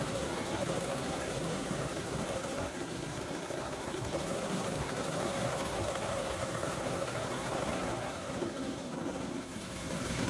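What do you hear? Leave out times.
Coleman CT200U-EX mini bike's 196cc single-cylinder engine, fitted with an FMF exhaust, running hard under riding load, with wind hiss over the microphone.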